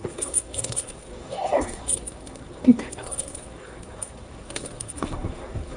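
Two dogs play-wrestling, their collar tags jingling over and over, with a few short vocal calls that fall in pitch near the start, about one and a half seconds in and about two and a half seconds in.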